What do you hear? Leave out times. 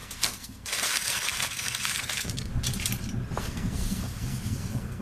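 Aluminium foil handled and crumpled by hand.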